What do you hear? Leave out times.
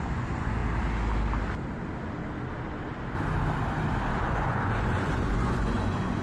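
Road traffic on a city street.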